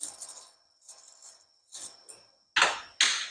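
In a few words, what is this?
food mixing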